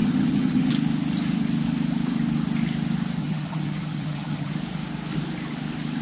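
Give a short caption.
Steady high-pitched insect drone, one unbroken pitch.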